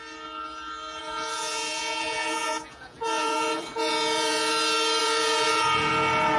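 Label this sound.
train horn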